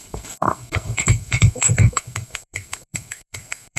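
A few people clapping, heard faintly as sparse, irregular claps through a video call's audio; the claps come thickest in the first couple of seconds and thin out after about three seconds.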